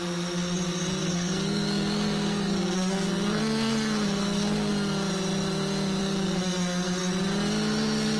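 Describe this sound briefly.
Onboard motor of a radio-controlled model boat running steadily close to the microphone.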